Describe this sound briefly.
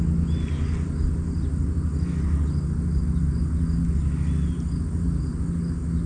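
Outdoor ambience: a steady low rumble underneath.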